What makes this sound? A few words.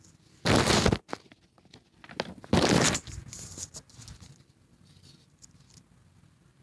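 rustling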